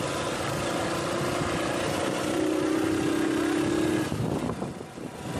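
Motorcycle engine running while riding along a bumpy dirt track, under heavy wind noise on the microphone; the sound dips briefly about four and a half seconds in.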